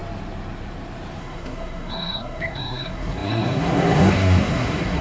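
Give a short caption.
Subaru Legacy 2.0GT spec B's EJ20 turbocharged flat-four running at a fast idle just after starting.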